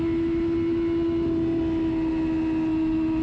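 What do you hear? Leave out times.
Racing motorcycle engine held at high revs at full speed, a steady high-pitched note that drifts slowly lower.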